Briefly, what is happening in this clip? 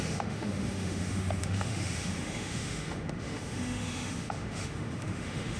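Radio-controlled Komatsu PC1250 model excavator working: its small electric motors and gearboxes whine, wavering in pitch as the boom, arm and bucket move. Scattered clicks and ticks run throughout.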